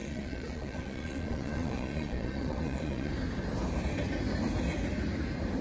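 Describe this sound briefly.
Freight cars of a Union Pacific manifest train rolling past at speed.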